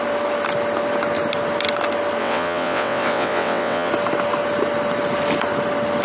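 Scattered sharp clicks and taps of pliers against the metal hinge of a plastic RV roof vent lid as its locking tab is bent down, over a steady hiss with a faint steady hum. The loudest click comes near the end.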